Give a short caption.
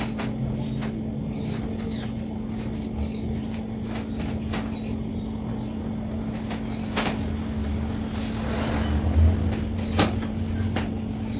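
A damp cloth wiping a tabletop, heard as faint rubbing with a few light knocks, over a steady low hum.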